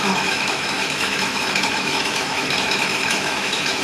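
A small machine running steadily with a fast, even mechanical clatter.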